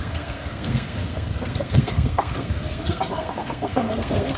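Scissors snipping chili pepper stems on a potted plant, a few short sharp clicks, with birds calling in the background.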